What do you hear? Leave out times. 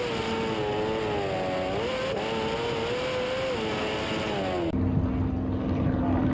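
Jet sprint boat's V8 engine heard from on board, its note rising and falling again and again as the throttle is worked through the tight turns.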